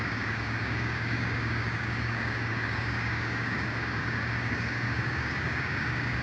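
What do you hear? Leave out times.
Steady hiss of wind through pine branches on an outdoor microphone.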